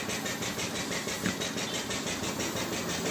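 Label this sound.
motor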